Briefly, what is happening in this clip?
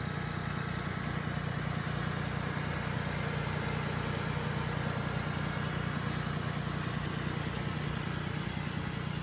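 John Deere 5075 tractor's diesel engine idling steadily.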